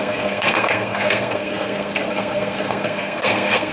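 Metal cookware clinking and scraping as a cooked vegetable curry is poured and scraped out of an aluminium wok into a steel bowl: a few light clinks, then sharper clinks near the end.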